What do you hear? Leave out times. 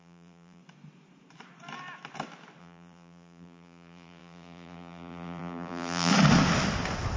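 A felled beech tree going over.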